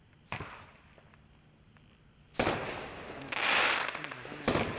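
A 25-shot consumer fireworks cake firing: a thump about half a second in, then two sharp bangs with about a second of dense crackling between them.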